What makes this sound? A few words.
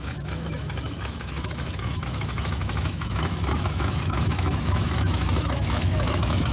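car engine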